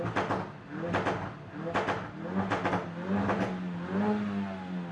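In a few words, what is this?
car engine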